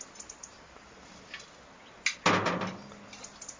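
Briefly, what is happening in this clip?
Metal skimmer scooping cooked rice from a large steel pot.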